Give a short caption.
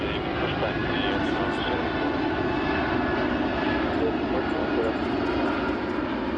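Airbus A380 airliner flying a slow, low-power pass overhead: a steady, continuous jet roar and rumble from its four Rolls-Royce Trent 900 turbofans, with voices faint underneath.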